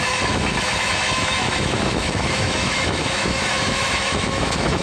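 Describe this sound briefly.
Two trains running side by side at speed, heard from the open doorway of one: steady rush of wheels rattling on the rails and moving air, with a faint whine slowly rising in pitch.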